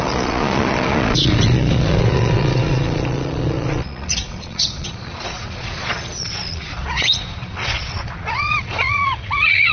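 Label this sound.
monkey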